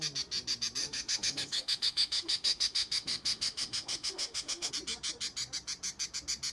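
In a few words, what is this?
budgerigar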